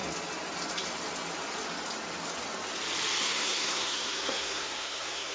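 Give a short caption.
A handheld shower head sprays water in a tiled shower.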